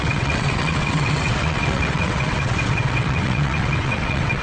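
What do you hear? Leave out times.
Engine idling steadily.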